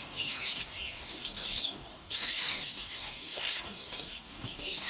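Many caged birds chirping and calling at once, a dense high-pitched chatter, with louder calls about two and a half seconds in and again near the end.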